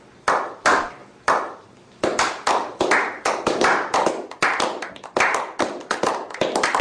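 A slow clap by a small group: three single hand claps about half a second apart, then about two seconds in several people join with quicker, overlapping claps.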